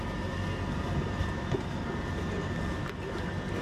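Steady machine hum with a thin constant high whine, over which a wooden spoon stirs a thick sauce in a large stainless steel pot, giving a few light knocks against the pot.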